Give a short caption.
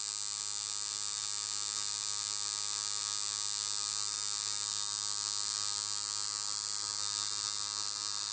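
Deki Irons Sensei rotary tattoo machine running at about 7 volts, a steady, unbroken buzz as the needle pulls one long line through practice skin.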